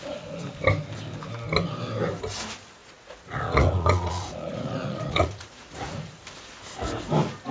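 Sow and her newborn piglets grunting and squeaking in short bouts while the piglets suckle.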